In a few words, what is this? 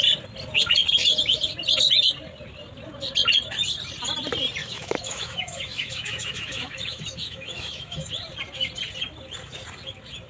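birds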